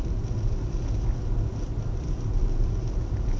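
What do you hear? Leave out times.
Steady low rumble of a car on the move, tyre and engine noise picked up inside the car.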